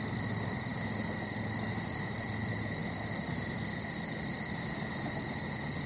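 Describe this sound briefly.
Steady chorus of insects trilling without a break at two high pitches.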